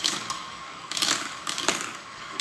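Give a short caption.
Marbles rolling and clattering through a plastic marble-run track, many quick irregular clicks with a steady whirring hum beneath.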